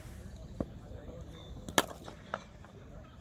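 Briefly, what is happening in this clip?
Cricket balls being struck by bats at net practice: about a dozen sharp, irregular cracks.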